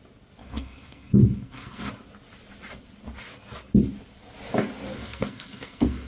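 Several separate knocks and clunks, with faint rustling between them, as a flexible water supply hose is unscrewed from a wall angle stop valve and pulled away; the loudest knock comes about a second in.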